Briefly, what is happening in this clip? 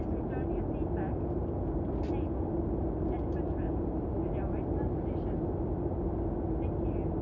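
Jet airliner's engine and airflow noise heard inside the cabin.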